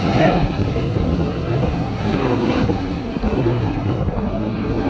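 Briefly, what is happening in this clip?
A Boeing 727-200 freighter's three Pratt & Whitney JT8D turbofans at takeoff power as it lifts off and climbs out.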